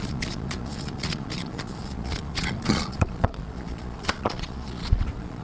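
Tarot cards being shuffled by hand: an irregular run of light clicks and flicks as the cards slap against the deck, over a low steady hum.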